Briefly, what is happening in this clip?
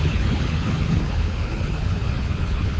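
Street traffic.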